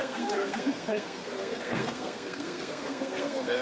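Indistinct talk from several people at once, with a few short sharp clicks.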